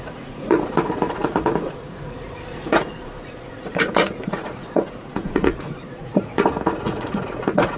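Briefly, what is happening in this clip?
Handling noises on a tabletop: irregular sharp clicks and knocks with light rustling as cotton fabric is worked and a clothes iron is set down and moved. A faint steady hum runs underneath.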